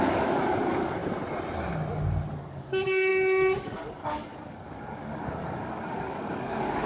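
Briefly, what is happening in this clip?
Heavy truck tractor units' diesel engines pulling past, the engine pitch rising and falling as they accelerate and change gear.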